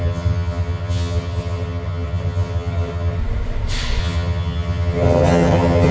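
The bottom drawer of a steel almirah slides shut, a brief scraping slide about five seconds in, with a shorter noise about three and a half seconds in, over a steady low rumble.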